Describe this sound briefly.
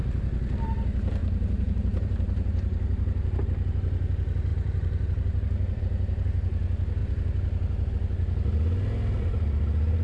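Adventure motorcycle engine running at low revs on a rocky dirt trail.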